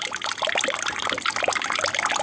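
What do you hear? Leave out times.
Steady trickling and splashing of water running in a home aquarium with a waterfall feature.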